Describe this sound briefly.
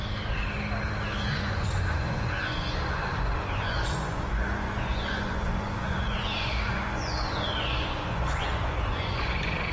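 Horror-film swamp ambience.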